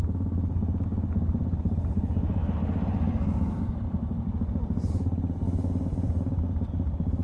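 Several motorcycles idling together at a standstill, a steady low engine thrum with an even rapid pulse.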